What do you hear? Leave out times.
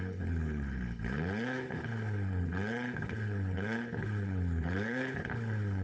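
A Mercedes-AMG with square quad tailpipes revved over and over while standing.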